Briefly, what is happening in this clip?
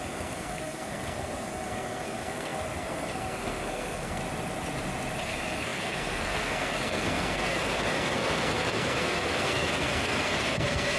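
Four-car KiHa 40-series diesel railcar set (KiHa 47 and KiHa 147) running past.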